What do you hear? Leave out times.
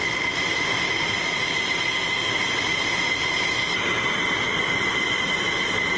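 Jet engines idling on a fighter flight line: a steady high-pitched whine over a loud, even rush.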